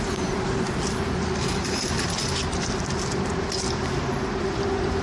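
Steady background rumble of distant city traffic with a constant low hum, broken by a few brief light clicks and swishes.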